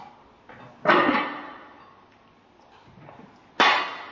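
Two loud, sudden slams, one about a second in and one near the end, each ringing out over about a second.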